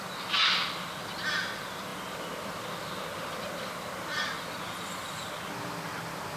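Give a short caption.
Short bird calls repeating at irregular intervals, roughly a dozen in all, over a faint steady background.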